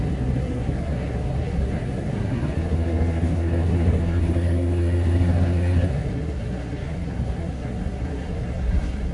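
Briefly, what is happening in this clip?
Scania L94UB Wright Solar bus's nine-litre five-cylinder diesel heard from inside the saloon, pulling and slowly rising in pitch.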